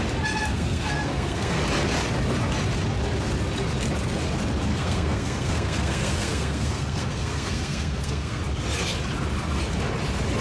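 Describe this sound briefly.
Freight train cars rolling past at close range: a steady heavy rumble with scattered clanks and clicks of wheels on the rails.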